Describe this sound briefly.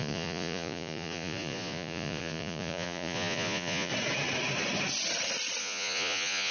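Dustless suction sandblaster with automatic steel grit recovery: the machine hums steadily.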